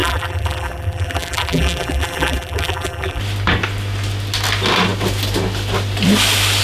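Plastic protective bag around a computer monitor rustling and crinkling as the monitor is handled, with a few light knocks of the monitor against the bench. The crinkling is loudest near the end.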